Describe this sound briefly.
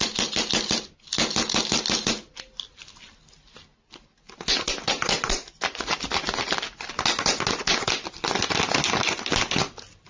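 Clear plastic shrink-wrap and a candy wrapper crinkling and tearing as they are picked at and peeled off a plastic lollipop container. The sound comes in bursts of rapid crackling.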